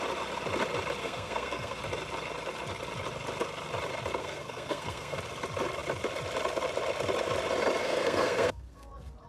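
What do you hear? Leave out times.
Electric grain mill running, its motor driving the grinding head by a belt while grain is fed through the hopper and ground: a steady, dense grinding rattle.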